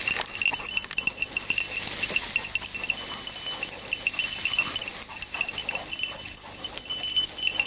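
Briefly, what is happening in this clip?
A small bell jingles almost without a break as a hunting dog moves through the cover. Irregular rustling and crackling of dry grass and brush runs alongside it.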